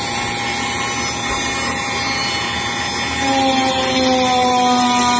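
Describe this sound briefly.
Dremel rotary tool with a small bit carving foam insulation board: a steady motor whine whose pitch dips and recovers again and again as the bit bites into the foam.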